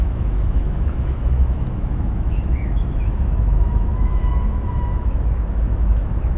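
Outdoor ambience: a steady low rumble with a few faint, short bird calls, and a faint held tone about two-thirds of the way through.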